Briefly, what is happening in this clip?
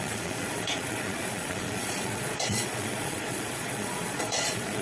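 A steel spoon clinks against a small steel bowl and a steel can while ghee is scooped out to measure it.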